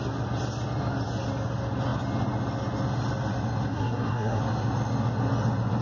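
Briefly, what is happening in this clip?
Loaded grain hopper cars of a long freight train rolling past, with steady rail noise and irregular wheel clatter.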